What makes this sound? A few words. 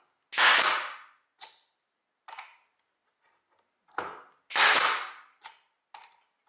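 air stapler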